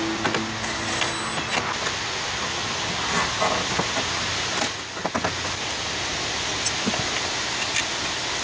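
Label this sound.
cordless drill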